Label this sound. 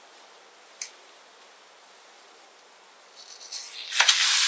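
scissors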